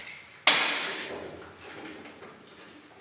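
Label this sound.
paper bag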